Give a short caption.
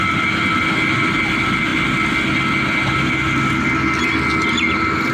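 A steady machine drone with several fixed tones, unchanging throughout, with a few faint bird chirps over it.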